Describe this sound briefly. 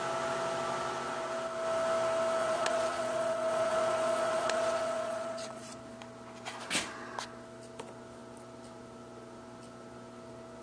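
A steady hum runs throughout.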